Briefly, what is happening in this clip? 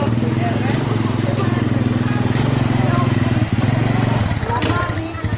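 Motorcycle engine idling steadily, with people talking in the background.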